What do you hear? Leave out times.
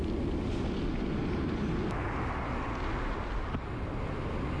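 Steady wind rumble over a mountain bike's handlebar-mounted camera while riding along a road, mixed with the noise of passing motor traffic.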